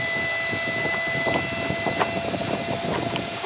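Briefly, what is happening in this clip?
A wood chisel, pushed by hand, paring shavings from a V-shaped notch in a wooden beam: scraping, crunching cuts with irregular sharp ticks as the edge bites into the wood. Behind it runs a steady hiss with faint steady tones.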